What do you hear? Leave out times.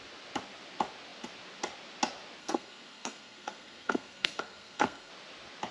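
A hand tool striking a cedar log over and over.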